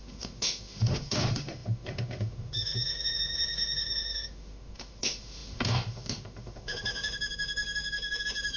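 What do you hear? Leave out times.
Marker nibs and an acrylic stamping block squeaking as colour is laid on the block and the block is pressed onto watercolour card: three long steady squeaks. Sharp clicks and knocks of pens and the block being handled come between them.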